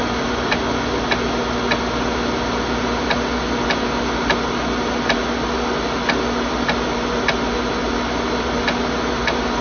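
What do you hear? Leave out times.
Floppy drive reading a large file from a 1.44 MB disk.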